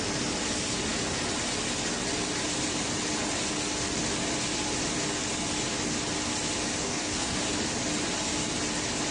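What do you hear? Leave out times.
Sheet-to-sheet cardboard laminating machine running: a steady mechanical whir with a constant hum at one pitch.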